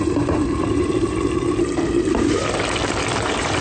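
Spinach-and-mutton curry simmering in a pan, a low steady bubbling, with a couple of light clicks about half a second in as a glass lid is set on the pan.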